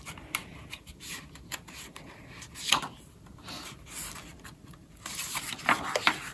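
Paper page of a picture book being handled and turned: soft rustles, a sharper crinkle about three seconds in, and a quick cluster of rustles near the end as the page flips over.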